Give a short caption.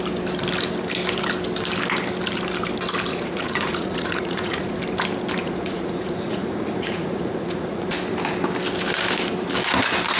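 Hands squishing and kneading raw chicken thigh pieces in a soy sauce marinade in a stainless steel bowl.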